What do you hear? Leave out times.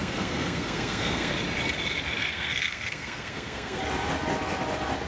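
Diesel freight train passing.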